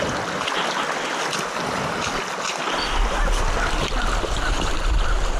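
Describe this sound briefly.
Footsteps splashing and sloshing through a shallow rocky stream, with irregular clicks and knocks of boots and gear, and rushing water.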